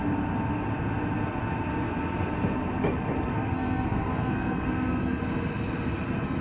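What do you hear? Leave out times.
Tokyo Metro 03 series chopper-controlled subway car running, heard from inside the car: a steady rumble of wheels and motors with steady hums.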